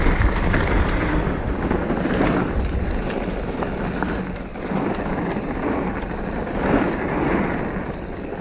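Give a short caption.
Mountain bike riding dirt singletrack: tyres rolling over the trail with wind noise on the microphone and frequent knocks and rattles from the bike over bumps.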